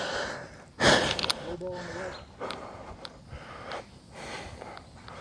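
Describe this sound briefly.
A person breathing hard, a run of short noisy breaths and sniffs.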